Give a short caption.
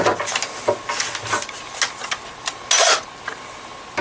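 Cordless drill driving screws into the wooden back panel of a Leslie speaker cabinet in short runs, between knocks and rattles of handling.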